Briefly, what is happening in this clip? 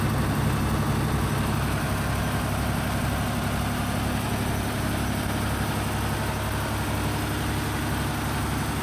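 Heavy diesel truck engine idling steadily, with an even high hiss over the low engine drone.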